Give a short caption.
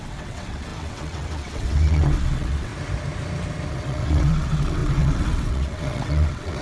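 A van's engine running close by in heavy rain, over the steady hiss of rain on a flooded street.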